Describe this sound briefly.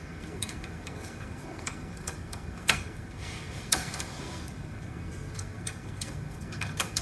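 Scattered sharp clicks and taps, about a dozen at irregular intervals, from hands handling plastic and metal parts inside a partly disassembled HP LaserJet Pro 400 M425 laser printer, over a low steady background hum.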